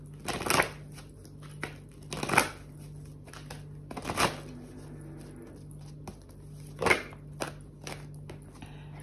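A deck of oracle cards being shuffled and handled, heard as about five short rustles a second or two apart over a faint steady hum.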